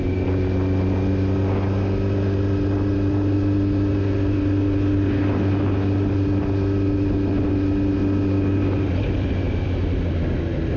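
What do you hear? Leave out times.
Kawasaki Z900 inline-four motorcycle engine running on the move at fairly steady revs.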